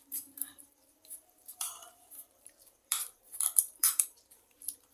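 Forks clicking and scraping in plastic bowls while chow mein noodles are slurped and chewed, in quick short bursts, loudest about three to four seconds in.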